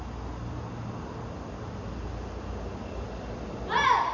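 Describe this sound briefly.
Steady low hum and room noise of a large hall.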